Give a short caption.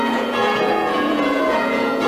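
A ring of six church bells being rung in changes, the bells striking one after another in a steady, continuous rhythm, each stroke ringing on under the next.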